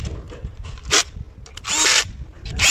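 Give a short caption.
Bosch cordless drill-driver running in the camshaft-housing bolts on the cylinder head, in about two dozen short bursts of motor whine.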